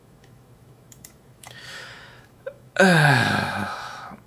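A few faint clicks, then, about three seconds in, a man's audible sigh that falls in pitch and trails off over a second or so.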